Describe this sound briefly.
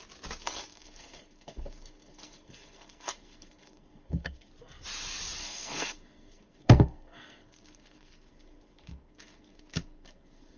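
Trading cards and their packaging being handled on a table.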